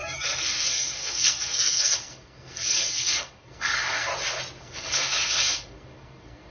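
Compressed-air blow gun on a red air hose hissing in four blasts, a long one and then three shorter ones, blowing metal chips off a milling vise and table.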